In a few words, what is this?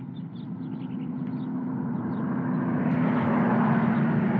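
vehicle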